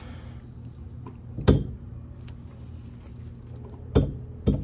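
Three sharp knocks as a leaf spring shackle is forced into its stiff bushings: one loud knock a little under two seconds in, then two close together near the end. A low steady hum runs underneath.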